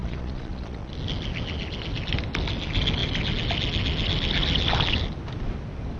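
A faint, high, rapidly pulsing buzz-trill from a calling wild animal. It starts about a second in and holds for about four seconds before stopping abruptly.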